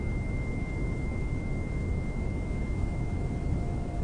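Steady high pure tone held throughout, with a second, lower pure tone coming in about three seconds in, over a steady low background hum: sustained sine tones of an ambient meditation soundtrack.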